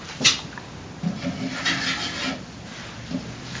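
A sharp wooden knock about half a second in, then soft wood-on-wood rubbing and scraping as a wooden spindle is pushed and twisted into a freshly reamed tapered hole in a Windsor chair's arm rail.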